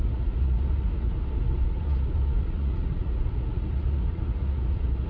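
Steady low rumble of a car ferry's engines under way, with a faint constant whine above it.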